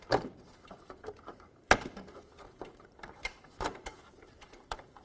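Sharp plastic clicks and light rattling from a wiring harness being handled and its clips snapped into the back of a plastic grille. The loudest click comes about two seconds in.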